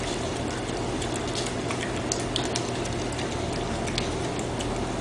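Puppy eating wet dog food from a plate: faint, irregular little clicks and smacks of chewing and licking over a steady low hum.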